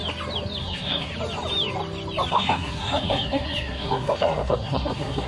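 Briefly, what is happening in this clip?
A mixed flock of Bangkok, pelung and kampung chickens clucking.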